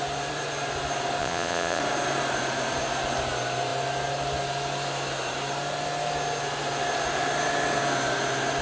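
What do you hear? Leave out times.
Handheld mattress vacuum cleaner running steadily on a mattress, a continuous motor hum and whine with suction hiss.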